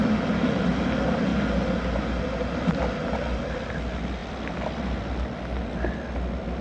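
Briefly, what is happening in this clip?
Car engine and tyre noise, a steady hum and rumble as the car drives along a sealed road, with a few small knocks.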